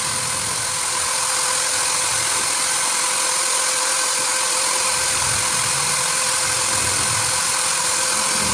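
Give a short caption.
Electric hand drill running at a steady speed, spinning a foam fishing float clamped on a rod in its chuck, with a faint, steady whine.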